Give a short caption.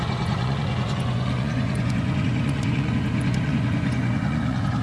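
A steady low engine hum with slowly sweeping, wavering overtones.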